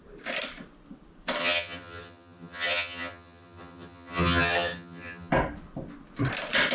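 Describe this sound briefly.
Ratchet wrench clicking in short bursts of rapid ticks, one burst on each back-swing, as bolts are tightened.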